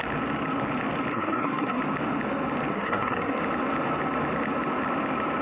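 Steady wind rushing over the camera microphone with tyre noise on tarmac during a descent at about 20 to 30 km/h, with faint, irregular high ticking.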